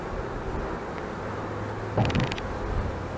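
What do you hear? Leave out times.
Honey bee swarm buzzing around an open hive box, with a few sharp knocks and rustles as gloved hands shake clusters of bees off a vine into the box.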